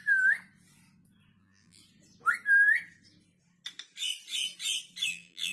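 African grey parrot whistling: two clear whistles a couple of seconds apart, each gliding up, dipping and rising again. Near the end comes a quick run of short, higher-pitched notes, about three a second.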